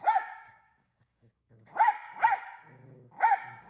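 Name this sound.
dog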